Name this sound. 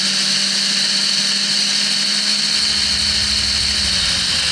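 electric motor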